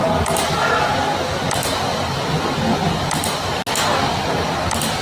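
Computer mouse button clicking four times, about one every second and a half, each a sharp press-and-release pair, over faint steady hiss.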